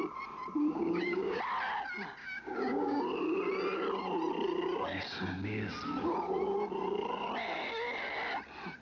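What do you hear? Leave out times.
Creature roaring and growling, rising and falling in pitch with short breaks, as a horror-film monster sound.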